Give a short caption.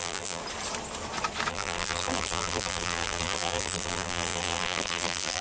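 Ranch truck riding slowly over rough ground: scattered clicks and rattles.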